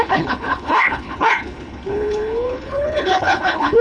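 Dog barking twice, then a long rising whine followed by a rapid run of short yips.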